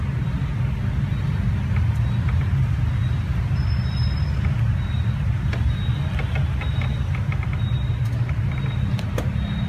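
Steady low outdoor background rumble, with a few faint short high-pitched chirps and light ticks over it.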